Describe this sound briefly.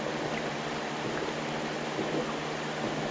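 Steady trickling and bubbling of water in an aquarium tank, with faint scattered ticks and a low steady hum underneath.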